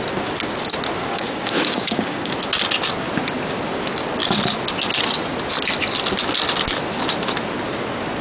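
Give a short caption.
Small plastic clicks and rattles from a Transformers figure's joints and parts as they are moved and snapped into place by hand. The clicks come in scattered clusters.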